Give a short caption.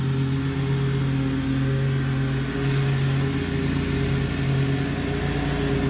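Small engines of lawn equipment running steadily.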